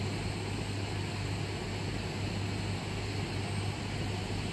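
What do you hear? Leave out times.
Ferry engines running with a steady low drone, heard from the open deck.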